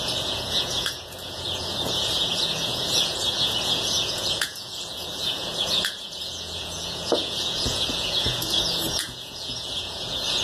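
Wire cutters snipping through the strands of chicken wire, about five sharp clicks a second or more apart, over a steady background of birds chirping.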